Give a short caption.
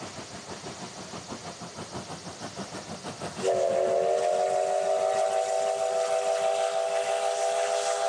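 C57 steam locomotive working with steady rhythmic exhaust chuffs.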